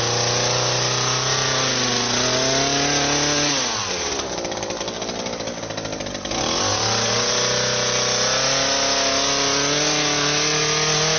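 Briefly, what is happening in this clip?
The small two-stroke engine of an ECHO PAS2620 power base drives the articulating hedge trimmer attachment's blades.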